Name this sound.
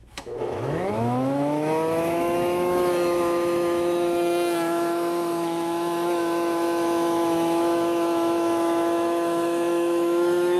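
router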